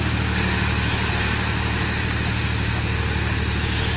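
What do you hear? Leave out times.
Massey Ferguson 231 tractor engine running steadily as it pulls a five-wheel hay rake through cut hay.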